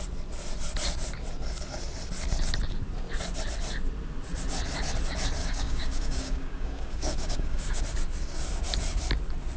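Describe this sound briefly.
Graphite pencil scratching across drawing paper in many short, quick strokes of hatching and shading, picked up very close by a clip-on microphone on the drawing wrist.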